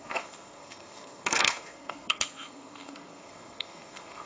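Plastic clicks and clacks as the ABS plastic scabbard of a rubber-bladed airsoft bayonet and its belt clip are handled. The loudest is a short clack about one and a half seconds in, with a couple of sharper clicks just after and a few faint ticks later.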